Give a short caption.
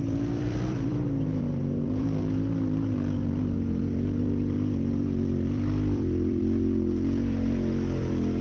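Side-by-side UTV engine running and being revved.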